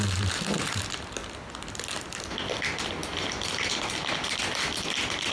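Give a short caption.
Thin clear plastic bag crinkling in the hands as it is opened.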